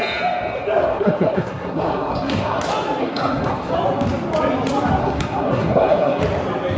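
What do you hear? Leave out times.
End-of-game scene in a gym.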